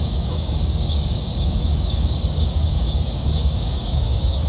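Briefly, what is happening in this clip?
Steady high-pitched insect chorus over a low rumble.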